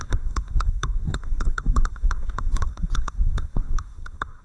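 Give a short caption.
Fast, dense crackling and scratching right against the microphone, as in ASMR ear triggers.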